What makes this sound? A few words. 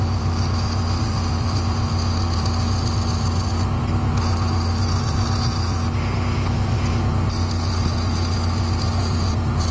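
welder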